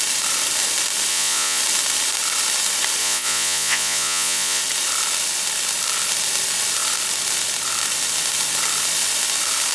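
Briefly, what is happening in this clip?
Handheld spark-stick fountain burning with a steady hissing sizzle as it sprays sparks.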